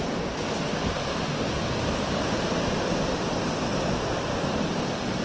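Surf from a big swell breaking and washing over a rock ledge at the foot of a sea cliff, a steady rushing wash, with wind buffeting the microphone.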